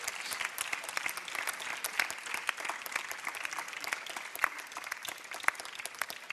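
Audience applauding, a dense patter of many claps that begins to die down near the end.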